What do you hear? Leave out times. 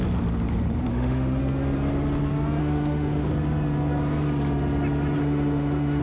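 ATV engine running steadily while the quad cruises along a dirt trail, heard from on board.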